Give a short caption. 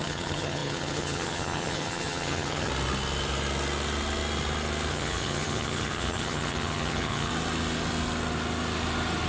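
A tractor engine running steadily at a low, even pitch.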